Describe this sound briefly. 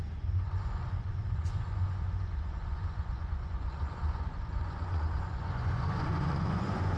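A motor vehicle's engine running with a steady low rumble.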